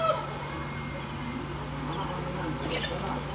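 A rooster crowing, its long held call ending less than half a second in, followed by quieter background with a few faint high chirps about two and a half seconds in.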